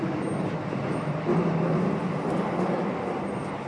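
Subway train running through a tunnel into a station, a steady rumble of wheels on rail with a low motor hum, heard from inside the driver's cab.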